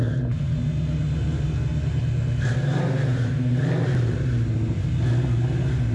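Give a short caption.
Fox-body Ford Mustang's 387 cubic-inch stroker small-block Ford V8 running at low speed, its exhaust note steady and loud with a wavering, uneven rhythm.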